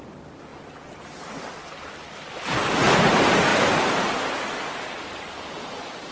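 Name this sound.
ocean surf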